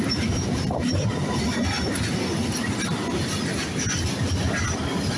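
Intermodal freight train of pocket wagons loaded with lorry trailers rolling past close by: a steady rumble of wagon wheels on the rails, with short high-pitched wheel squeals every second or so.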